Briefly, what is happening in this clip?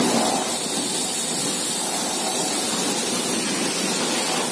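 High-pressure water jet from a washer hose lance, hissing steadily as it sprays against the metal bodywork of a backhoe loader.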